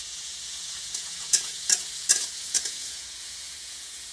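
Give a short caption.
Sliced radish sizzling in hot oil in a metal kadai while a metal spatula stirs and scrapes it, knocking against the pan with frequent sharp clicks.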